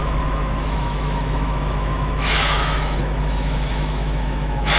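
A man gasping for breath in laboured, noisy inhalations, twice, about two and a half seconds apart, over a steady low hum: the struggling breathing of a patient in respiratory distress.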